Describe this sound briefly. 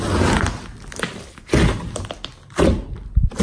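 Hands squeezing, folding and poking a large lump of glossy slime mixed with clay and glitter, making irregular pops and crackles as the slime stretches and air pockets burst.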